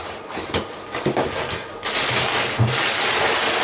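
A couple of light knocks, then from about halfway a steady, crinkly rustle from the Rice Krispies cereal packet being handled.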